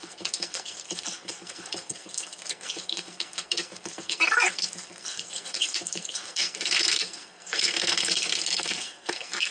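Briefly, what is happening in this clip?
A stick stirring car paint mixed with hardener and thinner in a metal paint can, scraping and swishing in irregular strokes.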